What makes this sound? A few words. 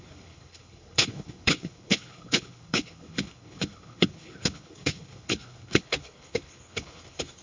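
hand tool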